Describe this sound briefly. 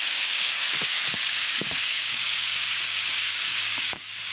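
Long HO scale freight train running fast around a spiral of model track: a steady, loud high hiss of many small metal wheels rolling on the rails.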